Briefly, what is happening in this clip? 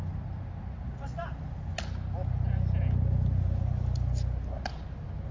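Low rumble of wind buffeting the microphone outdoors.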